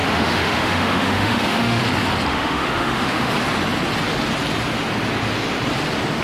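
Steady, even hiss of outdoor city background noise with a faint low hum beneath it.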